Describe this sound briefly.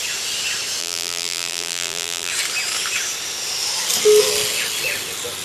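High motor whine of 1/8-scale RC motorcycles racing, rising and falling in pitch as they accelerate and slow for the corners.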